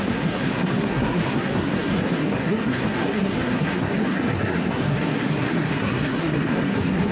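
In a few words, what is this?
crossing bell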